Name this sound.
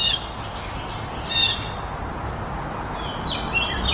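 insects and bird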